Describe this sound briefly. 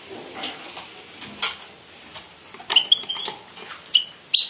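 Caged European goldfinch giving scattered short chirps.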